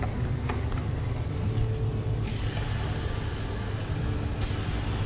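Steady sizzle of food frying in a hot pan, growing louder and brighter for about two seconds midway.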